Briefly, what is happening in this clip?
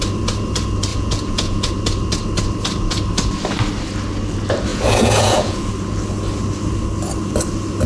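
Flour shaken through a mesh sieve with faint rapid ticks.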